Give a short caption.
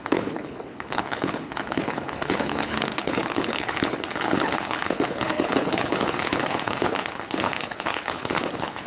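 Aerial fireworks bursting overhead in a rapid run of sharp bangs.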